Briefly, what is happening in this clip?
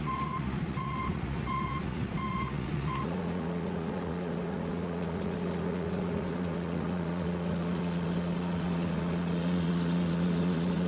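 Truck engine idling with a steady low hum.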